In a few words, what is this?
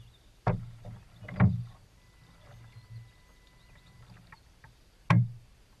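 bait boat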